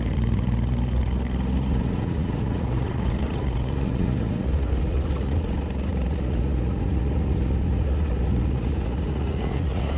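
A Honda Africa Twin's 1,084 cc parallel-twin engine running steadily as the bike rides along, over a steady rush of noise. The engine note changes about halfway through.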